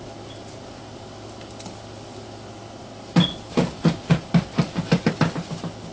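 A run of about a dozen sharp knocks, the first few loudest, coming faster and fading away toward the end.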